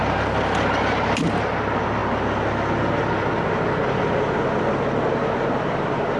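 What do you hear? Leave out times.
Peterbilt heavy wrecker's diesel engine idling steadily.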